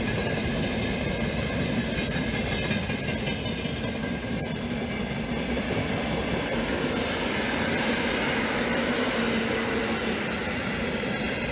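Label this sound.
freight train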